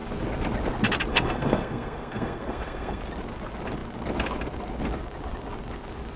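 Vehicle driving slowly over a rough, rutted dirt trail, heard from inside the cab: a steady low rumble with clusters of rattles and knocks about a second in and again around four seconds, as the truck jolts over the bumps.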